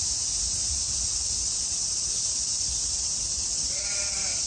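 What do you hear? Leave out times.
Steady outdoor hiss and low rumble.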